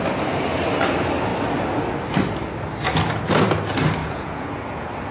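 Plastic RC truck body shell being handled and set onto its roll-cage chassis: a few light knocks and clatters, bunched a little after the middle, over a steady background rumble.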